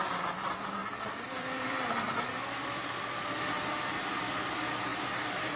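Countertop blender running loud and steady, blending a fruit-and-spinach smoothie. The sound drops off near the end.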